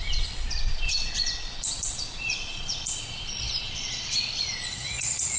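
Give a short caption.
Several songbirds singing at once in a spring woodland, with overlapping chirps, rapid trills and whistles.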